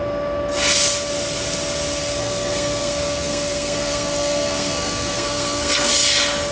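Laser tube cutting machine running while its head cuts a metal tube: a steady machine hum with a faint constant whine, broken by two loud hissing bursts, about half a second in and again near the end.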